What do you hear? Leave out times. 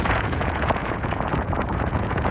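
Wind buffeting the phone's microphone on a high open gallery, a steady rushing rumble, with indistinct voices talking under it.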